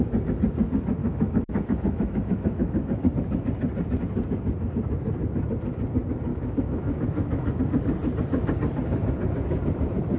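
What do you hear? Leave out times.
Stanier Duchess class four-cylinder Pacific steam locomotive working a train, its exhaust beating in a fast, even rhythm over the rumble and clatter of the train on the rails.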